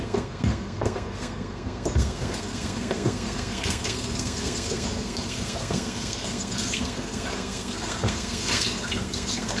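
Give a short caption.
Dishes being washed by hand in a stainless steel sink.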